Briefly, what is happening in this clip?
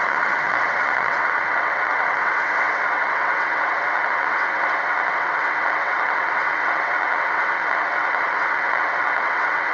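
Steady hiss of electric-locomotive blower fans from a model train's sound decoder, played through the model's small onboard speaker while the locomotive stands still.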